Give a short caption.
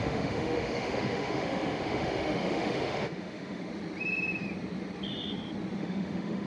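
Electric passenger trains at a station: the steady rumble of a train on the track.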